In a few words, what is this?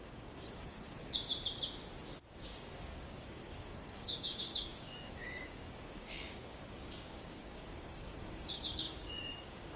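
bird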